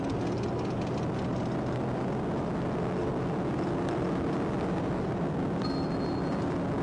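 Loud, steady engine and road noise of a Dodge Charger patrol car driven at pursuit speed, heard from inside the cabin. A brief high tone sounds about five and a half seconds in.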